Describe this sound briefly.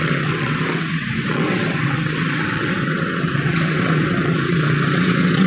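Puri deep-frying in a large karahi of hot oil, a steady sizzle over a low continuous hum.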